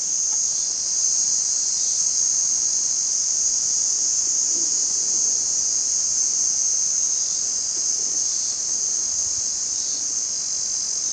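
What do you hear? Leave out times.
A steady high-pitched insect chorus drones throughout.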